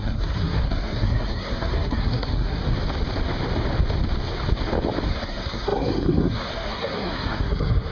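Wind buffeting the microphone aboard a kite-towed boat under way, over a steady rush of wind and water.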